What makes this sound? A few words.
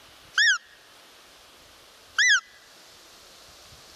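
game call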